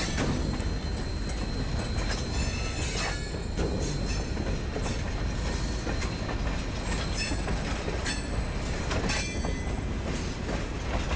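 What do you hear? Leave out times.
Steam-hauled freight train of box cars rolling past on jointed track, steel wheels clicking over the rail joints.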